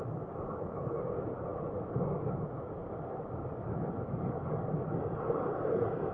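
Motorcycle running at road speed, with a steady engine drone and wind noise picked up by an action camera mounted on the bike; the sound is dull, with little treble.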